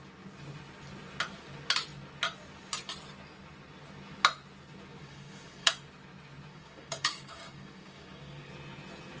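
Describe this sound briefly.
A metal ladle stirring dal and chopped spinach in an open metal pressure cooker, clinking sharply and irregularly against the pot's sides and rim about a dozen times, over a steady low hum.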